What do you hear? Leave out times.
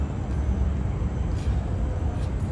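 Outdoor park ambience: a steady low rumble of distant city traffic.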